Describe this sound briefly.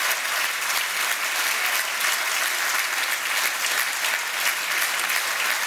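Audience in a hall applauding steadily, a dense clatter of many hands clapping.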